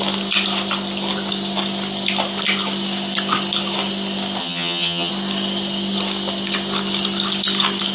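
Someone chewing a mouthful of papaya salad, with scattered small clicks and smacks from the mouth and fingers, loudest about half a second in and again near the end. A steady low electrical hum runs underneath.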